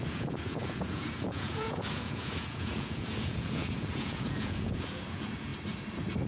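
Freight train of covered hopper cars rolling past: a steady rumble of wheels on rail with irregular clanks and clicks as the wheels cross rail joints, and a few brief metallic rings.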